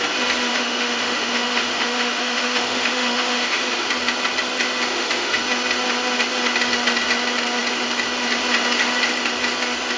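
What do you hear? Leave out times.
Electric mixer grinder with a stainless steel jar running steadily at speed, grinding curry spices, with a steady whine over the motor noise.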